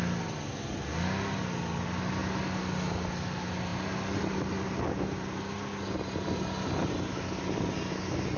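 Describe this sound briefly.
Snowmobile engine running under way, heard from the passenger seat.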